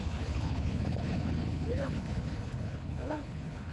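A steady low rumble runs under a man's few short words.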